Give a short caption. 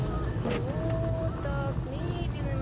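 Steady low rumble of engine and tyres on a wet road, heard inside a moving car, with a voice holding long, gliding notes over it.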